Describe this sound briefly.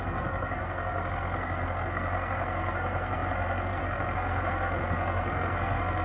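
Belarus 510 tractor's four-cylinder diesel engine running steadily under load while driving a rotavator through dry soil, growing louder as it approaches.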